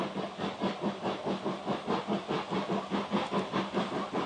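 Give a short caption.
LMS Jubilee class three-cylinder 4-6-0 steam locomotive working a train, its exhaust beating in a steady, even rhythm that grows louder as it approaches.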